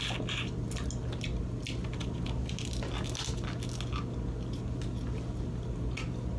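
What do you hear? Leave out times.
Close-up eating sounds: snow crab legs being cracked, peeled and bitten, with chewing.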